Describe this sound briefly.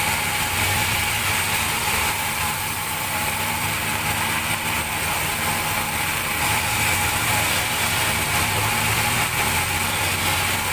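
Large sawmill band saw running steadily.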